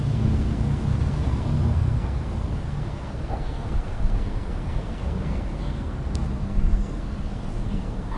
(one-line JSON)
{"title": "Smaragdplein, Amsterdam, Nederland - Populier/ Poplar", "date": "2013-10-18 14:00:00", "description": "(description in English below)\nDe populieren op dit plein maken een ritselend geluid. Voor sommige mensen is dit een rustgevend geluid in de hectische stad, een plek waar je naar de natuur kunt luisteren en tot bezinning kunt komen.\nThe poplars on this square make a rustling sound. For some people this is a soothing sound in the hectic city, a place where you can listen to nature and one can awaken the senses.", "latitude": "52.35", "longitude": "4.90", "altitude": "4", "timezone": "Europe/Amsterdam"}